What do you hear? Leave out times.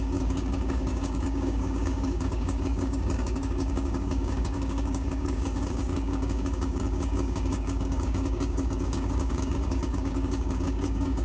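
NASCAR Cup car's V8 engine idling steadily, a constant deep drone that does not change.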